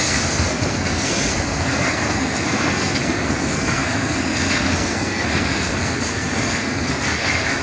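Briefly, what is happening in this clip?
Autorack freight cars rolling past on steel rails: a steady rumble of wheels with repeated clacking over the rail joints, and now and then a brief high wheel squeal.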